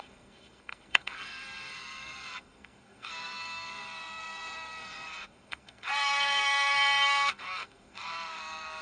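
Minolta Vectis 20 APS camera's built-in electric motor whining in separate runs: four main runs of one to two seconds each, every one starting with a brief rise in pitch, the third the loudest, with a very short blip just before the last.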